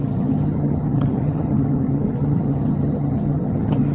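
Steady low hum with a faint background hiss, and two faint clicks, one about a second in and one near the end.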